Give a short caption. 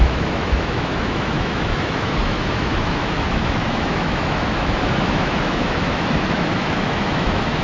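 Steady rush of water from nearby cascading waterfalls.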